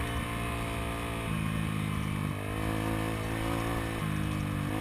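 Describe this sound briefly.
Dirt bike engine running along a trail, its pitch rising and falling over and over as the throttle opens and closes through the gears, with clatter and scraping from the bike over rough ground.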